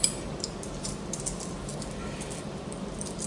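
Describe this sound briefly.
Small metal hanging chains clinking and jingling as they are lifted and handled by hand, a run of quiet, scattered light clinks.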